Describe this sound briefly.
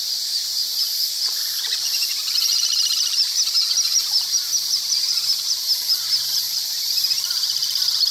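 Little grebes calling.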